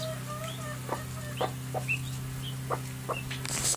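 Hen clucking softly in short low calls while small chicks peep in brief high chirps, over a steady low hum. Near the end comes a quick cluster of sharp knocks and rustles in the straw.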